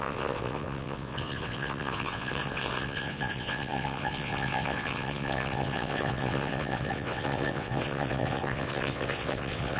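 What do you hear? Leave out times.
Water poured steadily from a kettle onto ground coffee in a paper filter, brewing filter coffee.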